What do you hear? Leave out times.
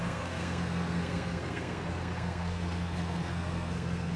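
Ford Econoline van's engine idling steadily.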